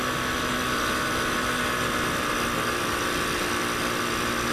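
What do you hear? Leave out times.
Honda Astrea Grand's small single-cylinder four-stroke engine accelerating hard.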